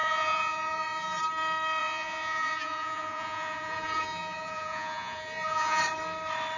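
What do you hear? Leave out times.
Several spindles of a multi-head four-axis CNC router whining at a steady pitch as their bits carve blocks of wood turning on rotary axes, with a rough cutting noise that rises and falls.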